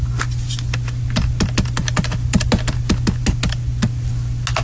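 Ink pad dabbed again and again onto clear photopolymer stamps: a quick run of light taps, about four or five a second, then two sharper clicks near the end.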